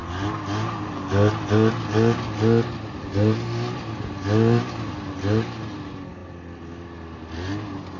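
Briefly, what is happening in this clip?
1978 Polaris Cobra 440 snowmobile's two-stroke engine running under way, heard from the rider's seat.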